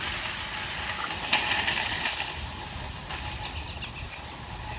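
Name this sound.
shopping cart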